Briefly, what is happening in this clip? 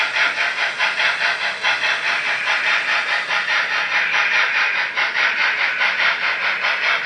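OO gauge model steam locomotive's DCC sound decoder playing a steady, fast chuffing with a hiss.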